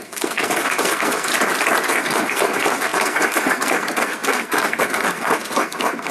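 An audience applauding, many hands clapping together. It starts about half a second in and thins out near the end.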